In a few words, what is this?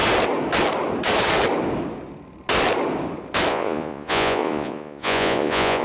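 pistol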